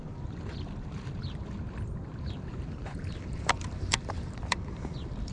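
Steady low wind rumble on the microphone with water lapping against a concrete lake wall. Three sharp clicks come about three and a half to four and a half seconds in, and faint short chirps are scattered through.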